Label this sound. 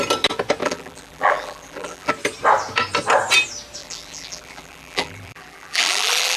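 angle grinder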